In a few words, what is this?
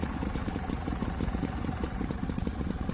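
motorcycle engine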